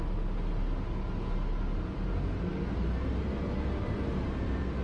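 Steady engine and road rumble of a Walt Disney World transit bus, heard from inside the passenger cabin as it drives.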